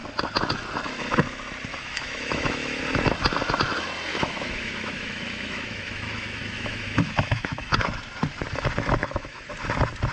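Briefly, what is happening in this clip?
KTM dirt bike engine running and revving while riding a rough dirt trail, with many sharp knocks and rattles from the bike going over bumps.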